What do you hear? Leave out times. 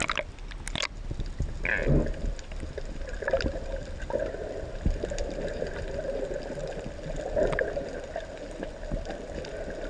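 Muffled water noise from an action camera held just under the sea's surface while snorkelling: sloshing and gurgling water.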